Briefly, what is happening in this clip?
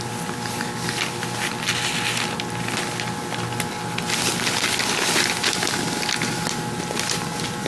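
Scratchy, crinkling rustle of a paintbrush's bristles as a cat bites and rubs at it, coming in scattered bursts.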